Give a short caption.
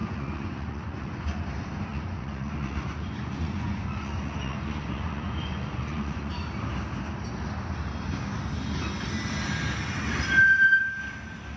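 Freight train cars rolling past with a steady rumble of wheels on rail.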